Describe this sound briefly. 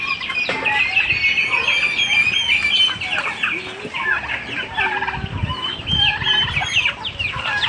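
A flock of chickens and turkeys calling together: continual clucking and chirping calls that overlap throughout.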